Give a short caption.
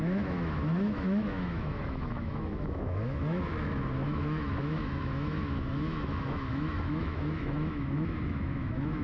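Ski-Doo Summit X 165 Turbo snowmobile's two-stroke turbocharged engine running under constantly changing throttle, its pitch rising and falling as the sled works through deep snow.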